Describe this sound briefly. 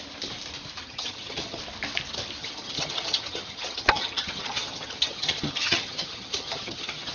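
Gordon Setter puppies squeaking and grunting as they tussle, with claws scrabbling and pattering on a tiled floor in many short, irregular bursts.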